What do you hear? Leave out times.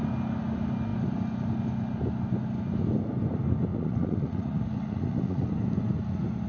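John Deere 3140 tractor's six-cylinder diesel engine running steadily under load while pulling a three-furrow plough through the soil.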